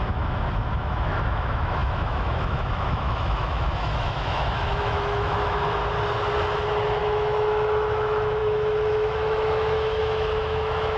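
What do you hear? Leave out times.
Boeing 777 freighter's GE90 turbofan engines running as it taxis and turns onto the runway: a steady jet rumble and hiss.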